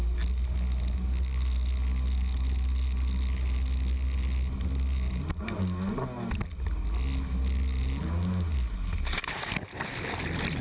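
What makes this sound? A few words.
vehicle engine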